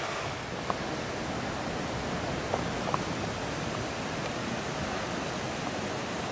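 Steady rushing noise of waterfalls cascading into rock pools, with a few faint ticks.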